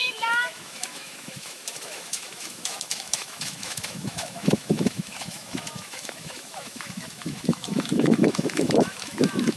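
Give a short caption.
Hoofbeats of a horse cantering over a sand arena, as irregular dull knocks, with people talking.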